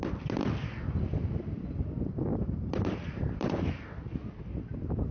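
Aerial firework shells bursting: sharp bangs in two clusters, near the start and around three seconds in, each trailing off in a rumble.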